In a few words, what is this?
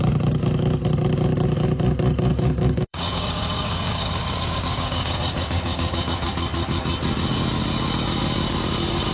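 car engine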